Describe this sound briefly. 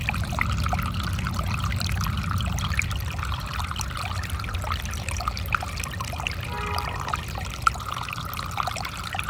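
A shallow creek trickling and splashing over a small drop between rocks.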